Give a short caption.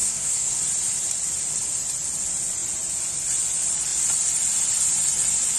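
Vegetables, egg and glass noodles sizzling in a non-stick frying pan as they are stir-fried with a plastic spatula.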